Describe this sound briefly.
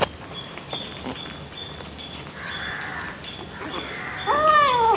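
Kitten eating rice and fish from a steel plate, with soft scattered chewing and smacking noises and small clicks.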